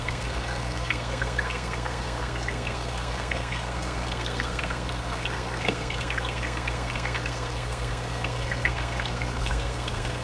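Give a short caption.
Water trickling and bubbling steadily.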